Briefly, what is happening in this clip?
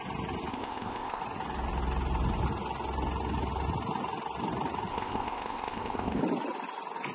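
John Deere loader tractor's diesel engine idling steadily.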